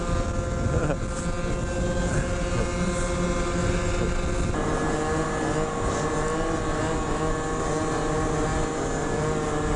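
Scooter engine running steadily at cruising speed under the rider, with wind rushing past; the engine note shifts slightly about four and a half seconds in.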